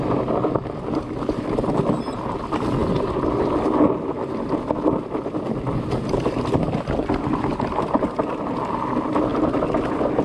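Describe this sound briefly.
Fat bike's wide knobby tyres rolling fast over a dirt forest trail, a steady rough rolling and rattling noise mixed with wind on the microphone.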